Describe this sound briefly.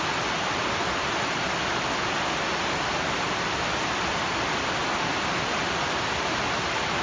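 Steady rain falling: an even hiss with no single drops or other events standing out.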